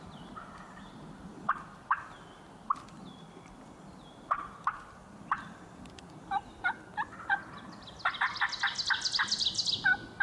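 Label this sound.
turkey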